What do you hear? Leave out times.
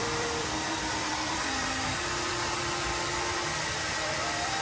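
Handheld hair dryer running steadily at an even pitch, blowing warm air through a golden retriever's wet coat.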